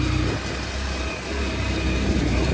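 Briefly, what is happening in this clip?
Motorcycle engine running as the bike rides along a rough dirt track.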